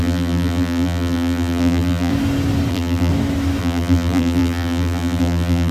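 A steady mechanical hum: a low rumble under one constant droning tone.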